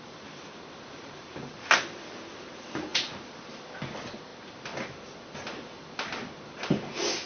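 Irregular light clicks and knocks of small tools and parts being handled, the sharpest about one and a half seconds in, with a short scraping rustle about six and a half seconds in.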